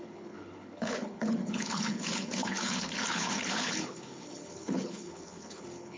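Liquid poured into a plastic bucket for a bleach-and-water mix, a splashing rush lasting about three seconds. Two short knocks follow near the end.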